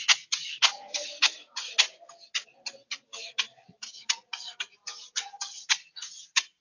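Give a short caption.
Whiteboard eraser wiping across a whiteboard in quick back-and-forth strokes: a rapid run of short swishes, broken by a few brief pauses.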